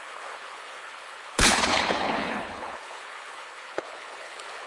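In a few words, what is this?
firework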